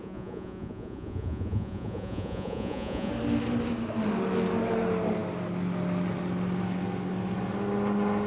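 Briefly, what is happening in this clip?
Several track-day sports cars lapping the circuit, open Seven-style roadsters among them, their engines at hard throttle with the pitch rising and falling through gear changes as they pass.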